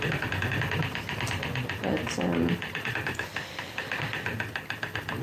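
Treadle spinning wheel running while flax is spun, giving a rapid, even ticking. A short vocal sound from the spinner comes about halfway through.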